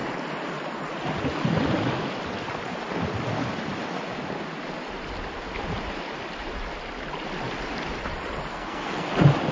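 Sea waves washing against shoreline rocks, with wind on the microphone; a single short thump near the end.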